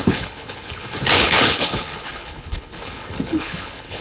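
Packaging rustling as items are handled and unpacked, with one louder rustle about one and a half seconds in and a few small clicks.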